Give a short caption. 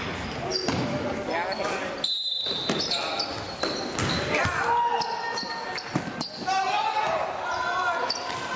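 Basketball game sound in a school gym: the ball bouncing on the hardwood floor as players dribble, over indistinct shouting voices of players and spectators.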